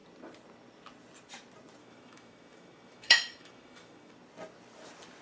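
A table knife set down on a plate: one sharp clink about three seconds in, with a few faint small clicks of handling around it.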